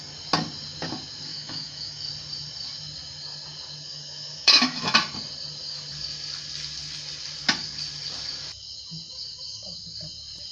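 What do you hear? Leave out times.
Crickets trilling steadily at a high pitch.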